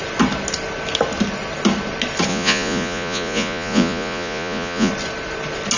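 Wooden spoon stirring chicken curry in a stainless steel Instant Pot inner pot: irregular light knocks and clicks of the spoon against the pot, roughly two a second.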